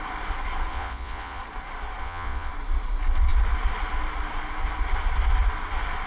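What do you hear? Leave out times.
Wind buffeting the microphone of a handlebar-mounted action camera on a mountain bike descending a dirt singletrack, an uneven low rumble that swells and fades, over the steady rolling hiss of the bike.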